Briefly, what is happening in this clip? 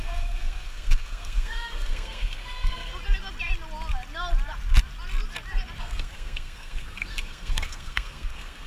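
Voices calling and laughing, starting with a laugh, mixed with water sounds and a few sharp knocks over a steady low rumble.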